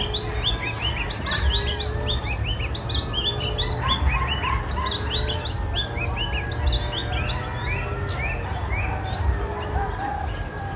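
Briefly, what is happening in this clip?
Emerald dove cooing.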